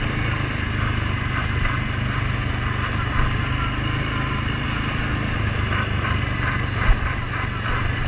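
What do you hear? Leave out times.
Suzuki KingQuad 750 ATV's single-cylinder engine running at a steady trail-riding pace, its pitch drifting gently up and down, with a few short sharp knocks along the way.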